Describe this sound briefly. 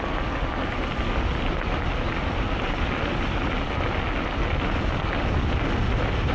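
Riding noise from a bicycle picked up by a GoPro: wind buffeting the microphone and tyres rolling on the path, with small clicks and rattles.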